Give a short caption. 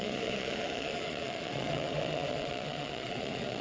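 Small electric radio-controlled model helicopter hovering, its motor and rotor blades giving a steady whine.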